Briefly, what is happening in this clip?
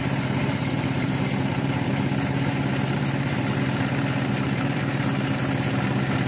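Band saw mill running steadily, its drive giving a low, even drone while the blade saws through a large log.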